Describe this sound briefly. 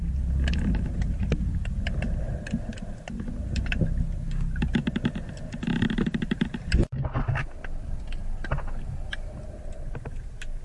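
Underwater sound picked up by a diver's camera in its housing: a steady low rumble of moving water with scattered sharp clicks and crackles.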